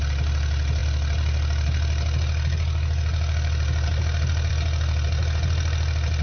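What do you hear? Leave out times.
Buick 231 odd-fire V6 running on its first startup through new headers, with no oil reaching the rocker arms.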